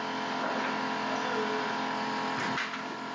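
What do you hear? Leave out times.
Mallet striking a pneumatic hardwood flooring nailer, driving fasteners into strip hardwood boards.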